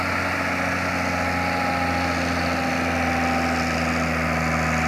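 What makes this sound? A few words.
truck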